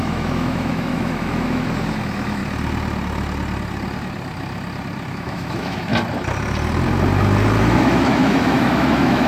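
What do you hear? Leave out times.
JCB 3DX backhoe loader's diesel engine running under load as the front bucket digs into the earth bank. It revs up several times as the bucket works and eases off in between.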